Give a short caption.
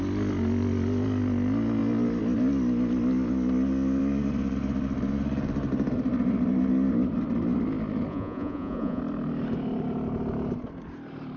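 Two-stroke dirt bike engine revving up and down continuously under load. This is typical of a slow, low-gear trail section where the rider thinks he was slipping the clutch.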